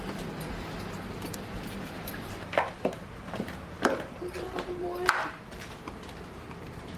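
Footsteps of sandals and flip-flops on metal diamond-plate stairs: a few sharp slaps and clanks in the middle, over a steady low hum. A brief voice-like sound comes near the middle.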